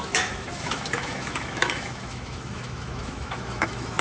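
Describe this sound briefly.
Aluminium drink cans clinking and clattering as they are put into a Tomra T-90 reverse vending machine's intake and ride its conveyor, with irregular sharp knocks throughout.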